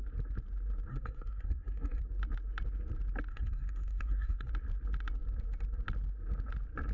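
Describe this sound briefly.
Mountain bike riding over a rough dirt track, picked up by a camera mounted on the bike.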